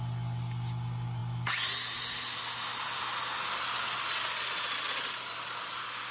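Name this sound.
domino joiner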